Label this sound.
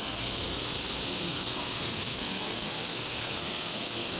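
hiss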